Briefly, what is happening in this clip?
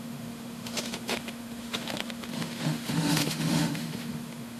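Dry leaf-litter substrate crackling and rustling.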